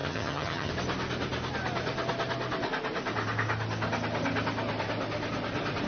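Trains running past: a steady low engine drone under a fast, even clatter.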